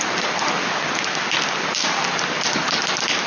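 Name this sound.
raindrops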